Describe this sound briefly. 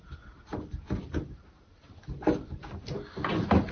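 A dry cloth towel rubbing and wiping inside a washing machine drum and along its rubber door seal, with irregular scuffs and soft knocks from hands and cloth against the drum.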